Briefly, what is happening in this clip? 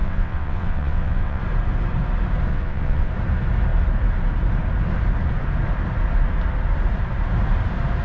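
Steady road and engine noise of a moving car, heard from inside the cabin, an even low rumble that holds level throughout.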